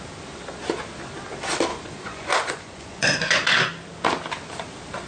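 Scissors snipping through the seal of a small cardboard product box: a few short, crisp snips spaced out, then a louder cluster of clicks and knocks just past halfway as the box is handled.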